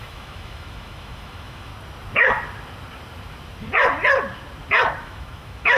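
A dog barking: five short, sharp barks, the first about two and a half seconds in, then a quick pair and two more spaced out toward the end.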